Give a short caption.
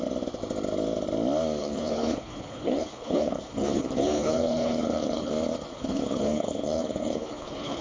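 2019 Beta Xtrainer two-stroke dirt bike engine under way on a trail, its pitch rising and falling over and over as the throttle is opened and rolled off.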